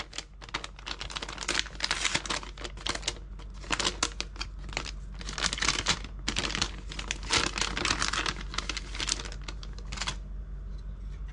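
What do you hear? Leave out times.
Close handling noises from working on an opened MacBook Pro 2015.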